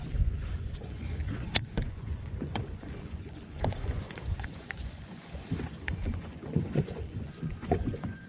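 Low, uneven rumble of wind and water around a bass boat, with scattered light clicks and knocks from handling a baitcasting rod and reel; the sharpest click comes about two seconds in.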